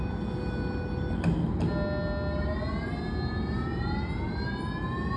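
Phacoemulsification machine's aspiration tone during irrigation and aspiration of lens cortex. A steady tone runs first, then two clicks, then a tone that rises steadily in pitch, the machine's signal that vacuum is building at the aspiration port.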